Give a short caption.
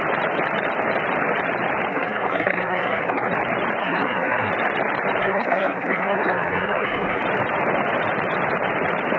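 Large audience applauding steadily in a concert hall.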